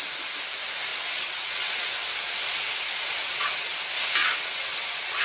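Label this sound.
frying food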